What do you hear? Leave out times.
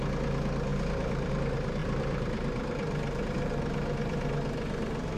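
Compact tractor's engine running steadily while the tractor drives along a trail.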